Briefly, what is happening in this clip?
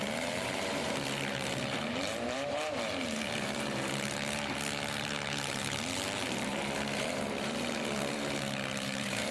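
Several demolition-derby minivan engines running hard and revving, their pitch rising and falling over and over as the vans accelerate, push and back off.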